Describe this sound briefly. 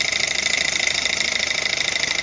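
Small glass-and-metal gamma-type Stirling engine running steadily, belt-driving a small generator, with a fast, even mechanical clatter from its pistons and linkages. The metal-on-metal joints are still dry, without the graphite lubrication that makes it run quieter.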